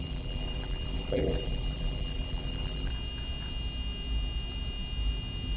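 A micro:bit's speaker sounding a steady, high-pitched buzzing tone from its running pitch program, over a low mains hum.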